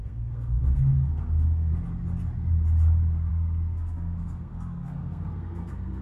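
Sharpie felt-tip marker scratching across paper as words are written in quick strokes, over a low rumble.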